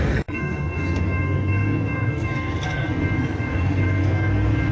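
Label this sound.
train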